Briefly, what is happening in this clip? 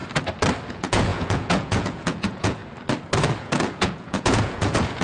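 Starmine fireworks barrage: firework shells bursting in rapid, dense succession.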